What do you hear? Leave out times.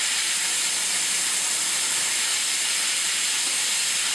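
OZPEN CO2 snow cleaner's nozzle spraying a jet of propellant gas carrying dry-ice particles onto a fiber optic connector end, heard as a steady loud hiss.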